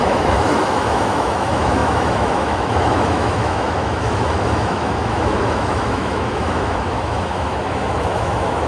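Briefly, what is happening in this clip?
Toei Asakusa Line subway train running alongside the platform in an underground station.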